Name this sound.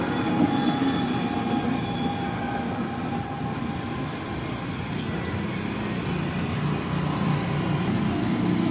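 vehicle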